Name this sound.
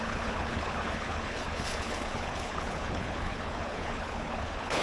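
river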